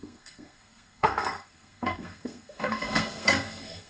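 A spoon knocking and scraping against a metal sauté pan as tomato puree is worked into the frying vegetables: a loud clatter about a second in, then a run of quicker clinks and scrapes.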